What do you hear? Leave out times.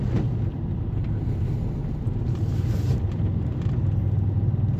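Car driving slowly, heard from inside the cabin.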